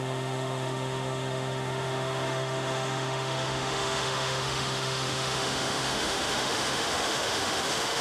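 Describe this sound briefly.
Aerobatic biplane's piston engine and propeller running at steady power in flight, a steady drone held at one pitch, under heavy wind rush over the wing-mounted camera.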